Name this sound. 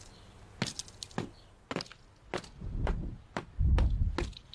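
hammer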